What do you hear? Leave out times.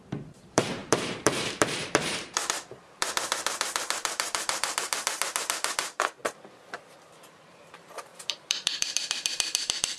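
Hammer driving steel nails into wooden boards: runs of rapid, evenly spaced blows, with short pauses between the runs.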